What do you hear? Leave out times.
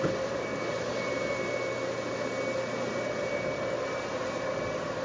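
Carpet extraction machine's suction running steadily through the cleaning wand and hose, a constant whine over a low hum.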